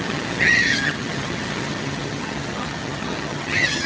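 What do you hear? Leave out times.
Shallow mountain stream rushing steadily over rocks.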